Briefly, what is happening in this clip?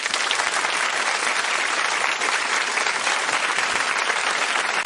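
Audience applause, a large crowd clapping steadily.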